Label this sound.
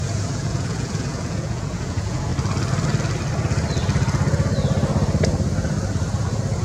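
engine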